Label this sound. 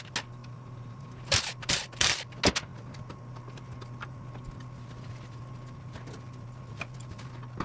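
ratchet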